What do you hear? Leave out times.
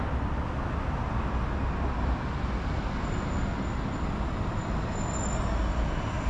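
Steady roar of road traffic crossing the Queensboro Bridge, a continuous rumbling noise with no breaks.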